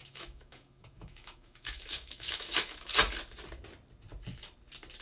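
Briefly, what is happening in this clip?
Foil-wrapped baseball card packs being torn open and crinkled, with the cards inside flicked through and stacked.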